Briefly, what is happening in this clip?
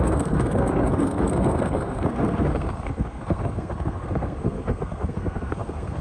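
Wind buffeting the phone's microphone from a moving car, over road and engine noise.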